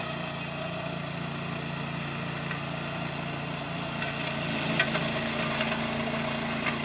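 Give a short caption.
MC328 walk-behind two-wheel tractor's petrol engine running steadily under load, driving its BladeRunner 60 mower deck through tall grass and weeds.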